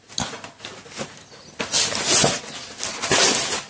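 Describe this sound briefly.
Pen scratching on paper in a string of short strokes, crossing out terms and drawing a box around them.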